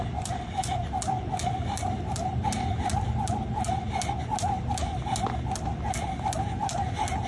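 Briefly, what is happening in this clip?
Skipping rope on pavement.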